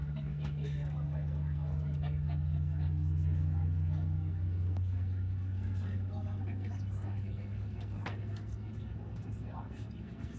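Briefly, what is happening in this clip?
Cabin noise of a Boeing 737-700 taxiing, its CFM56-7B engines near idle: a steady drone.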